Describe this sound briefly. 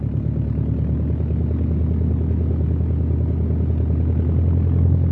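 de Havilland Chipmunk's Gipsy Major four-cylinder piston engine running at taxi power.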